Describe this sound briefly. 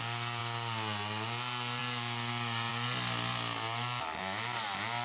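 Petrol chainsaw cutting into a tree trunk near full throttle, its engine note sagging and recovering over and over as the chain bites into the wood.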